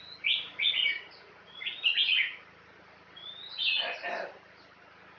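Caged songbird singing: short loud phrases, each a rising whistle followed by a quick burst of chirpy notes, four phrases in a row, over a faint steady low hum.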